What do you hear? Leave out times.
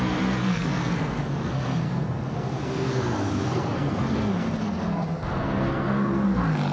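Several race cars accelerating hard on the straight, their engine notes overlapping.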